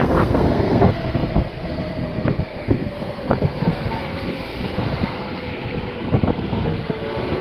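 Tobu 50070-series electric commuter train pulling slowly away, its wheels knocking and clicking over rail joints and points. A faint steady whine from the traction motors runs under the rumble.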